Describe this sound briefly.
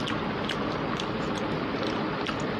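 Close-miked chewing and wet mouth clicks and smacks from someone eating rice and chicken curry by hand, scattered irregularly over a steady hiss.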